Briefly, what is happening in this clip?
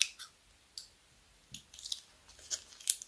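Thin plastic bags crinkling and crackling in the fingers as they are squeezed and emptied, in scattered sharp clicks and crackles, faint overall.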